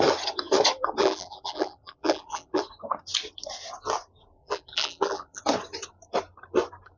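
Close-miked eating of spicy instant noodles with chopsticks: a quick, irregular run of wet slurps and smacking chews.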